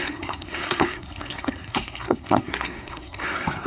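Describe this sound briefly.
A Jindo dog lapping water from a small travel bowl: a run of short, irregular wet clicks and splashes of tongue against water.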